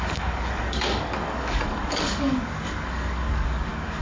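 Three separate sharp clicks or knocks, roughly a second apart, the middle and last the loudest, over faint room tone.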